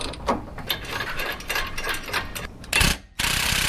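Hand socket ratchet clicking in quick runs as the nut on the sway bar link's upper mount is tightened. Near the end an abrupt, steady, loud rushing noise takes over.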